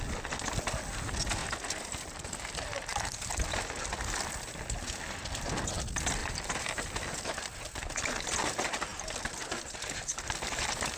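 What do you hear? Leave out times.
Mountain bike riding down a dry dirt trail: tyres rolling over the ground and the bike rattling over bumps.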